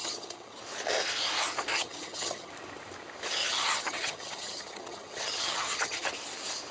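Paper pages of a paperback workbook being turned by hand, one sheet after another: several separate swishing, rustling flips a second or two apart.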